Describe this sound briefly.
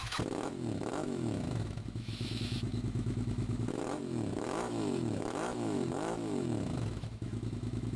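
Suzuki SV650S 90-degree V-twin with carburettors, running through a Yoshimura R&D aftermarket slip-on exhaust. It idles between short throttle blips.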